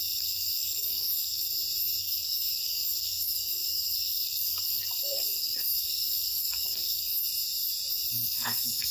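Night chorus of crickets and other insects: a steady, shrill, layered trill with a faster pulsing buzz above it. A few faint clicks come near the end.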